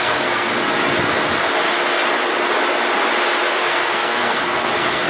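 Steady rushing noise with a constant low hum, from a machine running continuously.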